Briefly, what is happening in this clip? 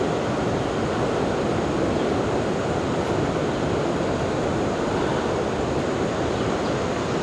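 Steady rushing of river water, an even noise with no rhythm or engine tone.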